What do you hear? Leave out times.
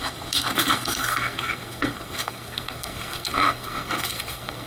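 Handling noise as an iPhone is worked into a rubbery Speck SpeckSkin case: irregular clicks, taps and short scratchy rubs of the case against the phone.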